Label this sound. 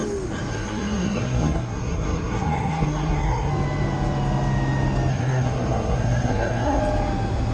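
car engine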